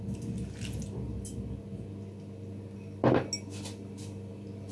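Kitchen dishes being handled: soft clatter and light clicks, then one sharp clink of crockery about three seconds in.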